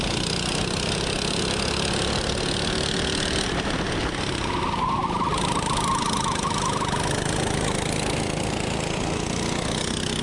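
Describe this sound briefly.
Small petrol go-kart engine running steadily.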